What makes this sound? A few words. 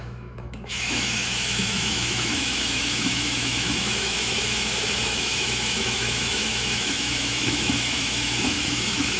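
water tap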